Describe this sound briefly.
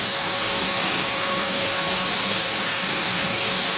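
Combined grain cleaning machine running steadily: an even hiss of air and grain with a steady hum tone under it.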